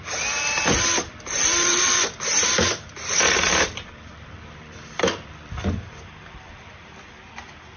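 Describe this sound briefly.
Cordless electric screwdriver with a Torx 15 bit running in short bursts, driving screws into a vacuum cleaner's plastic housing. The motor's pitch rises and falls with each run. There are two spells of several runs each, with a single sharp knock between them.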